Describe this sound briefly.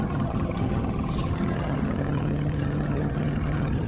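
Kawasaki 750 SXI Pro stand-up jet ski's two-stroke engine, fitted with an aftermarket Factory Pipe B-Pipe, running hard under throttle as the craft gets up to speed, with water rushing past the hull.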